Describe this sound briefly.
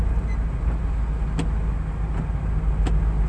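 Steady low drone of a car's engine heard from inside the cabin.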